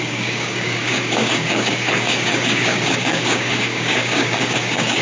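Small dog pawing and scratching at the carpet under a low stand, trying to dig out hidden treats: a quick run of scratches, about five a second, starting about half a second in.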